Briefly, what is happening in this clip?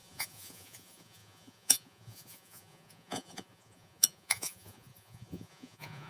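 Metal spoon clinking and scraping against an aluminium pot and porcelain plates as fried liver and potatoes are served, in many short separate clinks.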